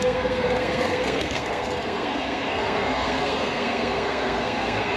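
Passenger carriages of an electric-hauled express train rolling past at speed: a steady rumble and rush of wheels on rail, with a faint whine that fades out in the first second or so.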